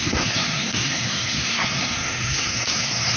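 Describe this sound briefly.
Footsteps on a concrete path: a dozen or so irregular light taps of sandals over a steady outdoor hiss.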